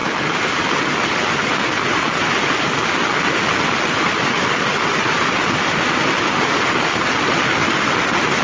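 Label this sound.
rain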